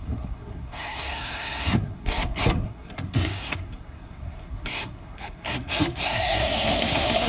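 Cordless drill driving screws: a short whirring run that speeds up and slows down, several quick blips, then a steady run of about two seconds that cuts off near the end.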